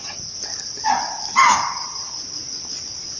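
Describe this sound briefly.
Steady high-pitched chirring of crickets or other insects.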